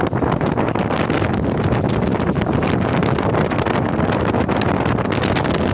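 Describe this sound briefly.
Wind buffeting the microphone on a moving pontoon boat: a loud, steady roar with gusty flutter.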